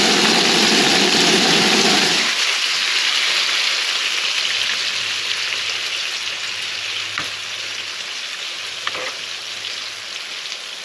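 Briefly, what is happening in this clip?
Scallops searing in hot oil in a frying pan on a two-burner camp stove.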